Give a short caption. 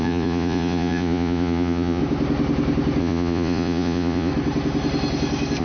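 Sawmill machinery running: a steady engine drone.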